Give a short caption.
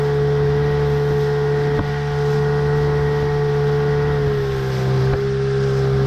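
Sea-Pro 18 hp outboard motor on an inflatable boat, running at a steady cruising speed with a constant drone, over wind and water noise.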